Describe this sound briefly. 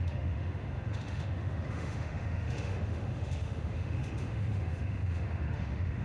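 Double-stack intermodal train's loaded well cars rolling past: a steady low rumble of steel wheels on the rails.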